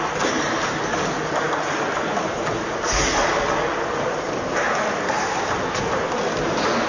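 Table tennis rally: the ball clicking sharply and irregularly off bats and tabletop, several hits every couple of seconds, over a steady hum of background hall noise.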